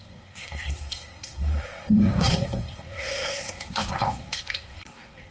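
Stew being ladled from a stainless steel pot into a bowl: liquid splashing and dripping, with sharp knocks of the metal ladle against the pot about two seconds in and again about four seconds in.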